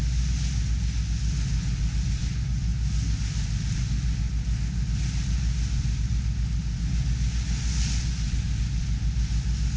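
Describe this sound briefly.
Ferry boat under way: its engine drones steadily and low, with a hiss of water and wind over it that swells briefly a few times.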